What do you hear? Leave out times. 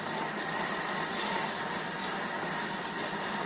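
Thermomix TM6 blending Biscoff spread on speed 7, its motor and blade running steadily with a faint whine over a dense churning noise. The blade is working the thick chilled spread smooth.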